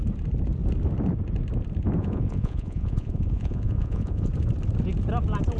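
Mountain bike rolling down a grassy dirt singletrack: wind buffeting the microphone over the low rumble of the tyres, with constant small clicks and rattles from the bike.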